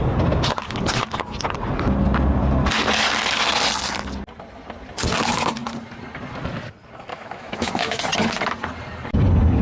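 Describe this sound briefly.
A car tyre rolling over and crushing small plastic objects (sealed jelly cups, toy pinwheels, plastic ice-cube trays), heard as several separate bursts of cracking, snapping and crunching with short quieter gaps between them.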